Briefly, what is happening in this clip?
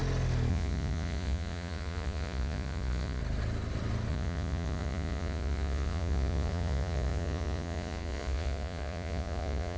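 BMW R1200GS boxer-twin engine running under way on the road, with a steady low rumble. The engine note rises and falls with throttle and gear changes.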